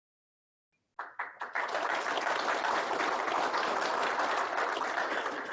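Audience applauding, beginning about a second in and continuing to the end, dense clapping with many individual sharp claps.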